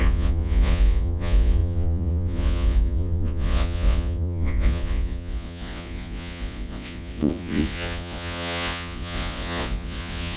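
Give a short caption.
Hands kneading sticky potato bread dough in a ceramic bowl: many short sticky clicks and slaps over a steady low hum.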